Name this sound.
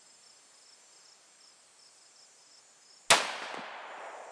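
rifle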